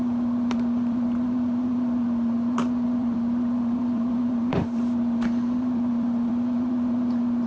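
A steady hum with a few faint clicks, and one sharp knock a little past halfway, the loudest sound here: handling noise from an object held and moved right up against the microphone.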